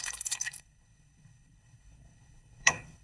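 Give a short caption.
Close-miked handling sounds of lipstick repair: a thin metal tool scraping and squishing soft lipstick out of its tube, in short irregular strokes.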